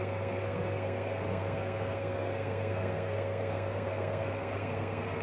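Steady background room noise: a constant low hum with a faint steady whine and hiss, like a fan or appliance running.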